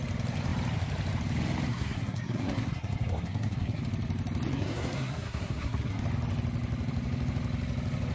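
Honda ATV's single-cylinder engine running hard under throttle as it is driven out of a deep mud hole. The revs rise and fall a few times.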